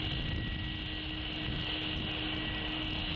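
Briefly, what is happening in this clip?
Airbus A330-300's twin turbofan engines running at taxi power, a steady whine over a low rumble.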